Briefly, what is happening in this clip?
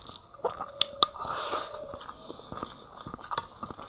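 Close-up chewing and biting: a person eating rice with fish curry by hand, with wet mouth sounds and irregular small crunches.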